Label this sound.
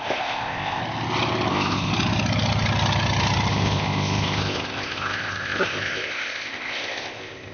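propeller aircraft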